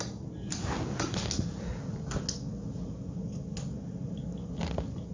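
Scattered soft clicks and knocks of fingers working the push buttons of a small 3D-printed control box. A faint, even high ticking of about four a second starts near the end.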